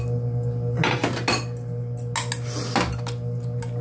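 Stainless-steel chopsticks clinking against a porcelain bowl and a metal pot: several short, sharp clinks during a meal, over a steady low hum.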